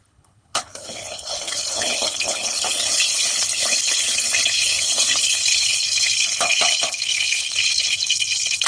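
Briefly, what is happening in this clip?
Fish steaks sizzling as they fry in hot oil in a kadai.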